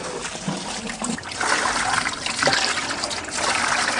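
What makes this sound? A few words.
water pouring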